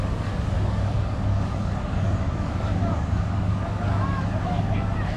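Steady low drone of a boat engine running, over a constant wash of water and wind noise, with faint voices in the background.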